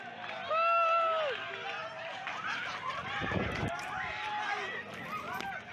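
A crowd of spectators shouting and cheering, many voices overlapping, with one long loud shout about half a second in. A brief low rumble on the microphone comes about midway.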